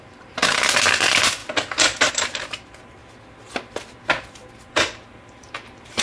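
A tarot deck being shuffled by hand: a quick run of card flicks about half a second in, then scattered single card taps.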